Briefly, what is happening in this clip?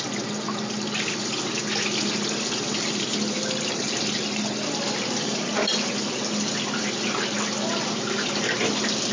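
Kitchen sink tap running, its water splashing onto a cuttlefish on a plastic cutting board as it is rinsed.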